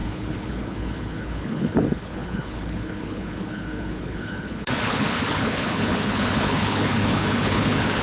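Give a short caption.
A motorcycle passes on the street.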